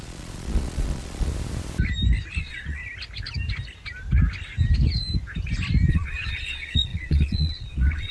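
Birds chirping and twittering, many short overlapping calls, over irregular low rumbling thumps such as wind on a microphone.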